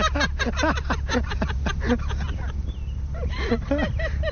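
A woman laughing, in quick runs of short 'ha' sounds with a brief pause about three seconds in, over the steady low rumble of the convertible car running.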